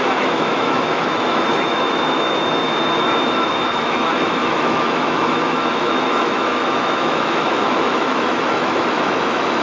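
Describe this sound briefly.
Steady running noise inside a Korail 311000-series electric subway car travelling at speed: a continuous rumble of wheels on rail, with a thin, steady high whine over it.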